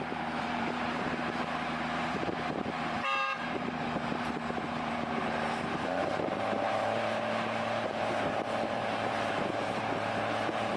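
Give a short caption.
New Holland tractor diesel engines on open straight-pipe exhausts, running under load with a steady drone.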